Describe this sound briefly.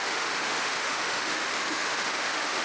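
Waterfall rushing steadily into its pool: an even, unbroken sound of falling water.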